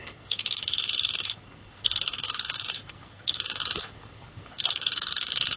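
Paintbrush loaded with white gouache being tapped rapidly to spatter 'snow' dots over a painting: four runs of fast, light clicking taps with short pauses between.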